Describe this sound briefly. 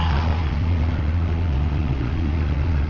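Side-by-side off-road vehicle driving over beach sand, its engine running steadily under a heavy low rumble.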